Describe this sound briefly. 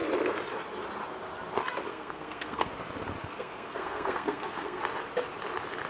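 Close-up eating sounds.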